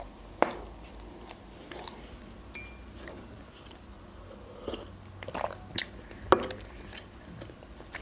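Close-up chewing and biting of a sausage roll baked in dough, with wet mouth noises and scattered sharp clicks. The loudest click comes about half a second in.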